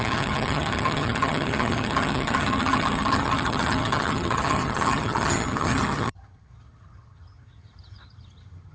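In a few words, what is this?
tractor engine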